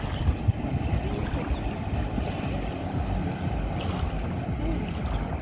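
Wind on the microphone and river water lapping, under the steady drone of a jet ski's engine out on the water.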